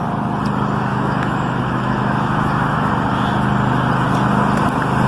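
A motor vehicle's engine running with a steady low hum that slowly grows louder toward the end.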